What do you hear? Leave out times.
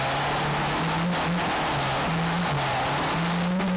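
Race car engine running hard and very loud, its pitch stepping up and down several times as the throttle and revs change.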